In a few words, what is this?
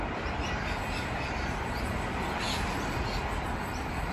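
bird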